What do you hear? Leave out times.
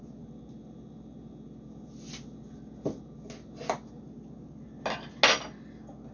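A few sharp clicks and knocks.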